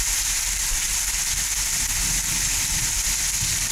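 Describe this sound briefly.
Heavy storm rain pouring steadily: an even hiss.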